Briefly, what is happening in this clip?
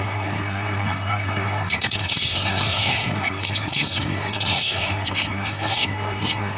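Wood lathe running with a steady low hum while a hand-held steel turning tool scrapes at the spinning wooden goblet blank in repeated cutting strokes.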